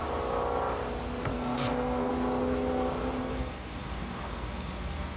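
A steady mechanical hum made of several even tones, stopping about three seconds in. A short click and a brief hiss come just before one and a half seconds in.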